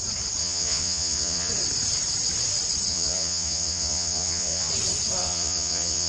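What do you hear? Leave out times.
Forest insect chorus: a steady, high-pitched pulsing trill that runs on without a break.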